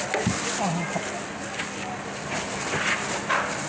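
Street-stall background of indistinct voices and general noise, with two sharp knocks in quick succession just after the start.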